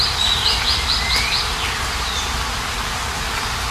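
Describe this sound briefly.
Steady rain hiss.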